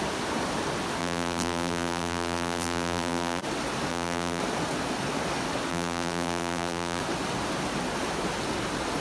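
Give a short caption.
A steady rushing hiss, like distant flowing water or wind.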